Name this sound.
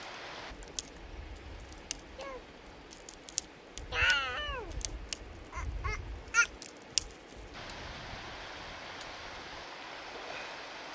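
hand saw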